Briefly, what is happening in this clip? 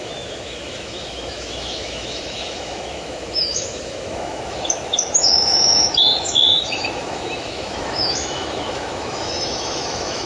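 Open-air ambience.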